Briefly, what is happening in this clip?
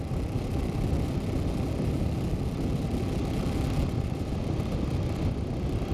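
Moto Guzzi Stelvio motorcycle travelling at a steady cruising speed: a constant rush of wind and road noise with the engine running underneath, loud and without let-up.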